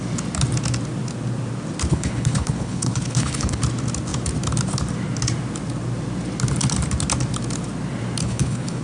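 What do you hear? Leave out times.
Typing on a computer keyboard: irregular runs of quiet key clicks, over a faint steady low hum.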